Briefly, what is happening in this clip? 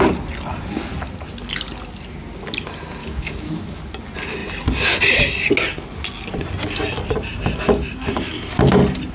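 Close-up eating sounds: wet clicks and smacks of chewing, and fingers squishing and mixing rice on a steel plate.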